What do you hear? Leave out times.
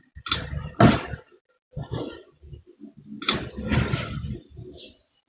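A few sharp clicks with soft knocks and low rumbling between them, as of someone handling things at a desk into a computer microphone.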